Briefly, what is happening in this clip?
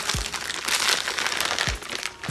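Plastic packaging crinkling and rustling in irregular spurts as a bag of hair bundles is handled and opened, with a few soft low thumps of handling.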